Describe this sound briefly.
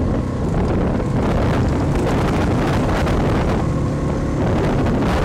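ATV engine running as the quad rides along a rough dirt trail, its revs rising and falling, with wind buffeting the microphone.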